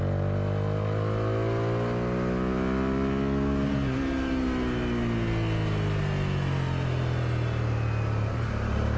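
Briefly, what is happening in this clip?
Suzuki SV650S's 645 cc V-twin engine through an Akrapovic full exhaust, on the move, its revs climbing and dropping several times as the rider accelerates and rolls off.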